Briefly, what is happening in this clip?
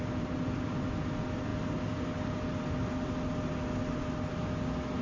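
Steady mechanical hum with several fixed tones, unchanging in pitch and level.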